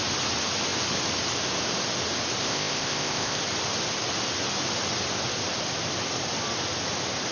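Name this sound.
rushing water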